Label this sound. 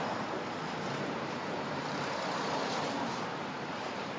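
traffic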